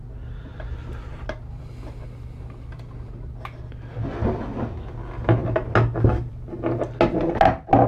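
Handling noise from an opened instrument case and its front panel being moved about on a bench: rubbing and scraping with a run of sharp knocks and clatters, faint at first and busier from about halfway through.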